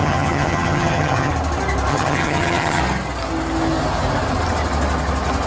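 Diesel engine of a heavy wrecker tow truck running, a loud, steady low exhaust rumble that eases slightly a little past halfway.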